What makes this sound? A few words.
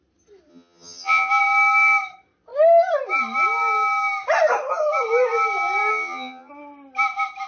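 whistle and dog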